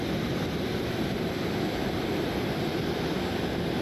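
Steady, unchanging jet aircraft noise.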